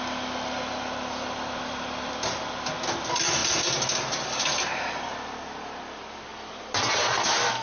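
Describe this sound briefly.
Oven fan humming steadily.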